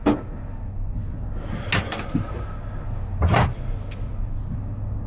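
Hand tool and wire handling with the automatic wire stripper: a few sharp clicks, the loudest a little under three and a half seconds in, over a low steady hum.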